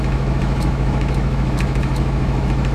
berlin: liberdastraße - the city, the country & me: generator
the city, the country & me: august 20, 2010